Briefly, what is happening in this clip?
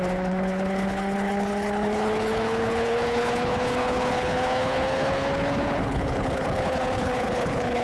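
Yamaha sport motorcycle's engine at track speed, heard from an onboard camera with wind rush.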